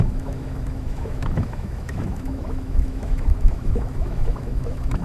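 Electric trolling motor humming steadily on a bass boat, starting just after the opening and stopping about five seconds in, over low wind rumble on the microphone and water against the hull, with a few light clicks.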